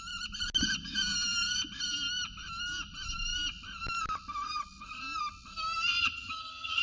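Peregrine falcon calling: a continuous run of high, wavering whining notes that rise and fall in pitch, with two brief clicks.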